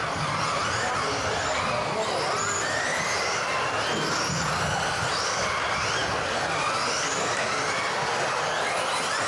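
Several 1:10 electric RC off-road buggies racing together. Their motors whine up and down in pitch as the cars accelerate and brake, over a steady noise.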